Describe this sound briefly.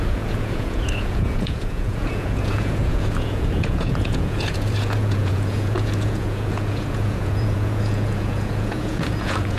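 Wind rumbling on a windscreened microphone, with footsteps on gravel and scattered knocks and clunks as a wooden step stool is carried over and set down beside the truck.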